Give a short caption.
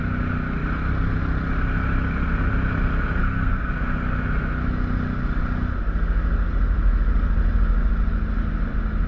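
31 hp Mud Buddy mud motor running steadily, pushing an aluminium duck boat along a river.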